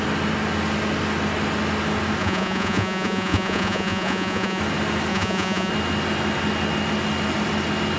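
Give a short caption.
A Wirtgen cold recycling machine running at close range: a steady heavy diesel drone with a constant low hum and a thin high whine over it, unchanging throughout.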